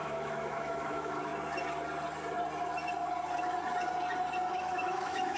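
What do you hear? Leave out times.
In-cab noise of a 1941 Chevrolet G7113 truck's straight-six petrol engine driving steadily along the road, with a whine that rises slowly in pitch.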